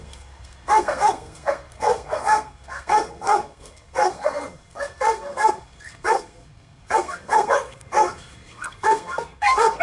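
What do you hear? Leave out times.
A dog barking over and over.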